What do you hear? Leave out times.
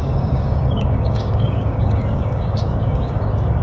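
Small birds chirping and calling on and off over a steady low rumble.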